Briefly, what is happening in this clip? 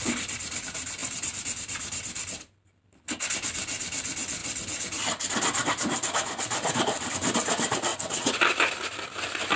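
A wooden butter knife being hand-sanded with fine P240 sandpaper: fast back-and-forth rubbing strokes for the finishing smoothing.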